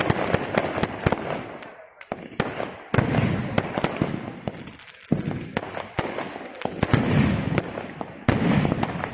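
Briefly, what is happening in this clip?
Aerial fireworks display.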